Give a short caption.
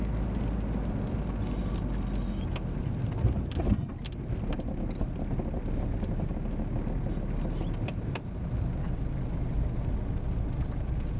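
Inside a slowly moving car: steady engine and tyre rumble.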